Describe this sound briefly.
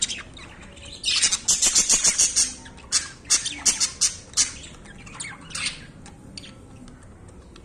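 Budgerigars chirping and chattering in rapid bursts of short, high warbling notes while a pair mates on a perch, with louder clusters of chatter coming and going.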